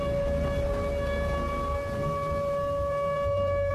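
Outdoor warning siren holding one steady tone, over a low rushing rumble of floodwater.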